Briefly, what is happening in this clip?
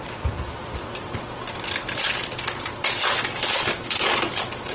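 Foil trading-card pack wrappers crinkling as the packs are torn open and handled, in short scattered bursts of crackling.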